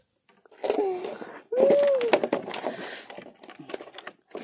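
A man's wordless, breathy voice sounds: the tail of a quick laugh, then two drawn-out exclamations, one falling and one rising and falling. Light clicks and knocks follow.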